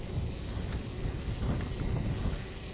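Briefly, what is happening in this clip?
Wind buffeting the camera microphone and tyre noise on asphalt as a mountain bike rolls downhill at speed.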